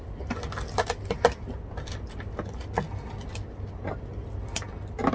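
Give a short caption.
Kitchen scissors cutting through crackly deep-fried pork skin: a run of irregular sharp crunches and snips.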